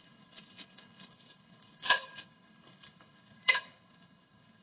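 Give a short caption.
Whole spices (cloves, dried red chillies, a cinnamon stick) dropped into oil in a nonstick pan. Each lands with a sharp clink that rings briefly against the pan.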